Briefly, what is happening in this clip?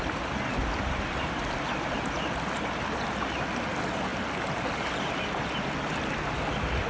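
A shallow, rocky mountain stream rushing over stones, with a steady, even sound of running water.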